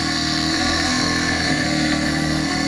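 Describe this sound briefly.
Quad bike (ATV) engine running on the move.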